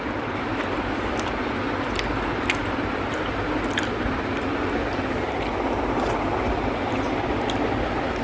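Eating by hand close to a lapel microphone: soft chewing and the squish of fingers working rice and chutney on a banana leaf, with small scattered clicks. Under it runs a steady background noise.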